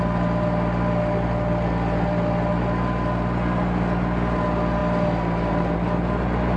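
Lawn mower engine running at a steady speed, with no change in pitch or load.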